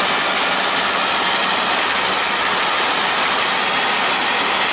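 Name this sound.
truck engine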